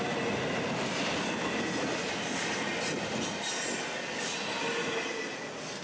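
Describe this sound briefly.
Double-stack intermodal freight cars rolling past close by, their steel wheels rumbling on the rails with a thin steady squeal over the top.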